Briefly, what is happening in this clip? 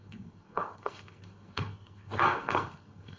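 Irregular sharp plastic clicks and knocks from small toy doll parts being handled, snapped together and set on a table.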